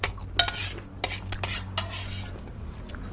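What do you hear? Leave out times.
A metal spoon clinking and scraping against a metal bowl of noodles in soup as it is stirred and scooped, in a dozen or so short, irregular taps.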